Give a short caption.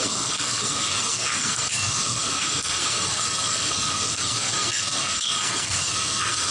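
Metal spoon and fork clinking against ceramic bowls while eating: a few light clinks.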